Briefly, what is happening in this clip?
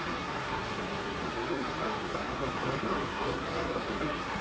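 Countertop blender running steadily as it purées cocoyam with water into a smooth paste.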